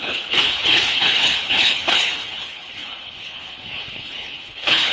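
CSX autorack freight cars rolling past close by, their steel wheels clacking over the track in clusters as each car's wheel sets go by, over a steady high hiss of wheels on rail. The clacking eases off a little past halfway and comes back loud near the end.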